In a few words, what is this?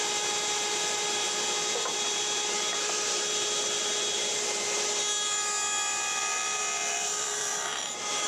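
table saw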